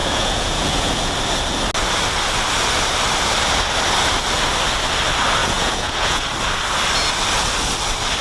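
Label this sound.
wind noise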